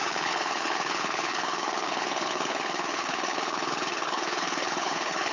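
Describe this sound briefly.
Wheel Horse garden tractor's single-cylinder engine running steadily while the tractor is driven.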